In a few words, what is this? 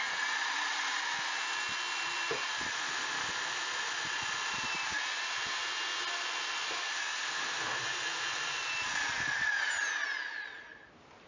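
drill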